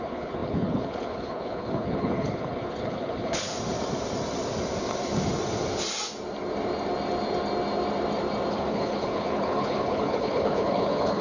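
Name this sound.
train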